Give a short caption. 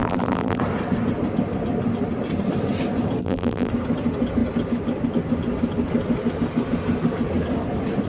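Engine of a gas-converted PAZ 32054 bus, a ZMZ petrol V8, idling and running, heard from inside the passenger cabin as a steady low throb, with a few faint clicks from the bus.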